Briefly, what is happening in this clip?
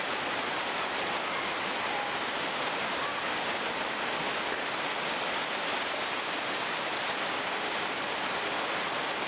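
Heavy rain falling steadily on leaves and the ground, an even, unbroken hiss.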